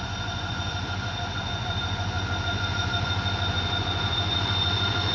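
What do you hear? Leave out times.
ALCO WDM3A diesel-electric locomotive's 16-cylinder turbocharged engine running, a steady low throb with a steady high whine, growing gradually louder.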